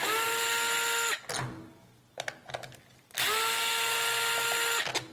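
Cordless electric screwdriver running in two bursts of about a second and a half each, its motor whine rising as it spins up and then holding steady, as it backs Phillips screws out of a small portable TV's case. Light clicks of the tool and screws in the gap between bursts.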